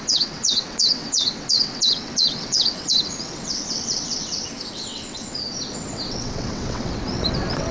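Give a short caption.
A match struck with a sharp scrape.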